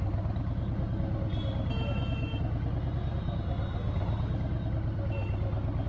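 Cruiser motorcycle's engine idling steadily, not revved. A couple of thin high beeps from street traffic sound faintly over it, about one and a half seconds in and again near the end.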